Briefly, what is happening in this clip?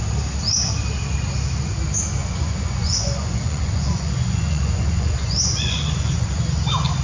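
Outdoor woodland ambience: a steady low rumble and a constant high insect drone.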